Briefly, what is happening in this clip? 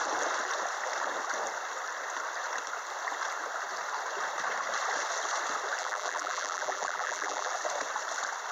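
River water rushing over a shallow riffle around a kayak, a steady rush with small scattered splashes.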